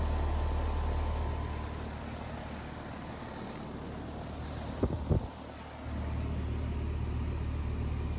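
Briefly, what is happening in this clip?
Outdoor central air conditioner condensing unit running: a steady low hum from the compressor and condenser fan.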